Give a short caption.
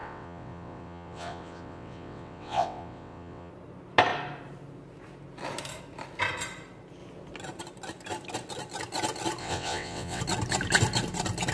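Wire whisk beating an egg mixture in a glass bowl.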